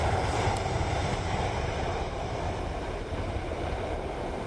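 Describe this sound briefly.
Jet airliner engines running at high power.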